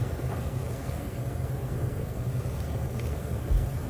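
A large stainless-steel pot of kombu dashi at a vigorous boil: a steady, low bubbling rumble. A soft low thump comes near the end.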